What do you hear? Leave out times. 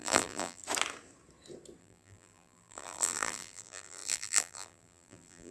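Cardboard shipping box being cut and torn open by hand. A small metal blade scrapes along the taped seams and cardboard and packing tape rip in irregular bursts.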